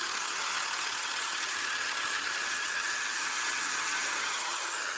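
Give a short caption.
Handheld power saw cutting through a steel fence.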